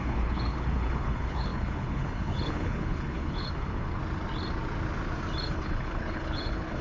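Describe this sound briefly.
Street traffic: a steady low rumble of road vehicles.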